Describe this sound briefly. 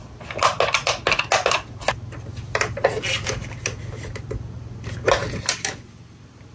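Hard plastic toys being handled: scattered clicks, taps and light rattles in short clusters as a posable figure and a plastic toy ride vehicle are turned over in the hands.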